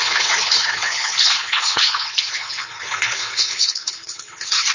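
Plastic toy pickup truck cracking and crunching as a car tyre rolls over it, a dense run of snaps and crackles that cuts off suddenly at the end.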